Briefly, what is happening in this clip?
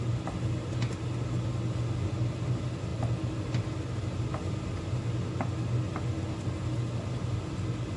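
Steady low rumble under the faint sizzle of a blended chili and onion paste frying in oil in a pot. Occasional light taps and scrapes come from a wooden spatula stirring it.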